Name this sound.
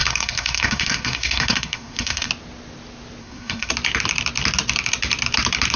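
mechanical keyboard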